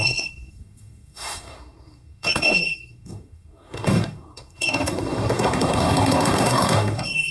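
CNY E960 computerised embroidery machine: short button-press beeps and a few clicks. Then its motor runs for about two seconds with a rising whine and stops. A long warning beep follows, the machine's alert that the upper thread is broken.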